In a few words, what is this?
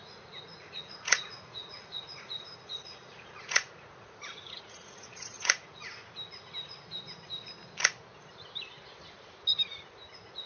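toy blaster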